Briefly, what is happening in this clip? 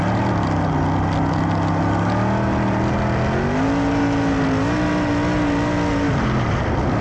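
A 410 sprint car's engine running flat out on a dirt track. Its pitch climbs and holds high along each straight.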